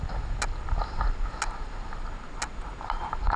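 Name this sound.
ticking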